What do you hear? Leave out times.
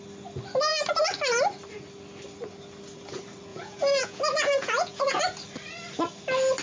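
A high-pitched voice making short rising-and-falling calls in three bursts.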